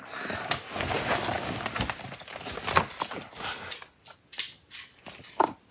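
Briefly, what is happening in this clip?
Picture book being handled and its pages turned.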